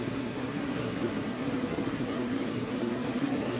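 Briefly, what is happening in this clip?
Steady ventilation noise, as from large fans: an even whooshing hiss with a constant low hum underneath, unchanging throughout.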